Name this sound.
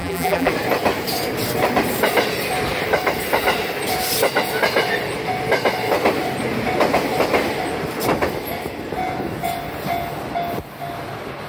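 train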